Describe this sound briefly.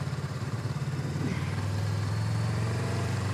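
Motorcycle engine running steadily, with no revving.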